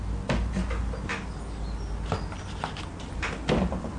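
Small rigger brush dabbing on watercolour paper: faint, irregular small taps and ticks, about seven, over a low steady hum.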